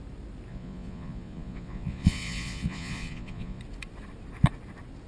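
Sit-on-top kayak hull knocked twice, about two seconds in and again near the end, with a brief hiss just after the first knock, over a faint steady background.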